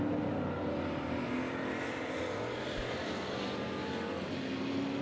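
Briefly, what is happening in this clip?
Engines of several figure-8 stock cars running together at racing speed. Their pitches overlap and shift slowly up and down.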